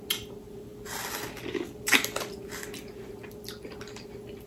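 A person biting kernels off a boiled corn cob and chewing them, with a few faint crunches.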